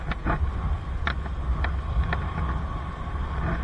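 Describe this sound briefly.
Wind rumbling on a helmet camera's microphone while riding a bicycle, with about a dozen light clicks at irregular intervals.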